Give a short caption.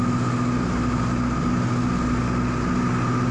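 Ford Tri-Motor's radial piston engines and propellers droning steadily in cruise flight, heard from inside the cabin.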